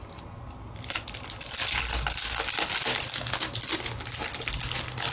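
A stamp set's packaging crinkling and rustling as it is handled and pulled open. A few soft clicks come first, then steady crackling from about one and a half seconds in.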